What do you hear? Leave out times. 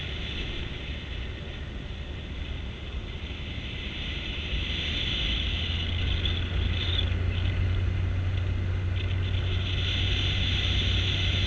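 Motorcycle engine running at a steady cruise with wind rushing over the camera.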